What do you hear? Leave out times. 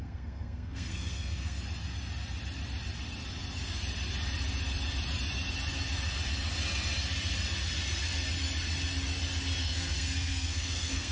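Amtrak passenger train led by a GE P42DC diesel locomotive approaching at low speed: a deep engine rumble that grows steadily louder.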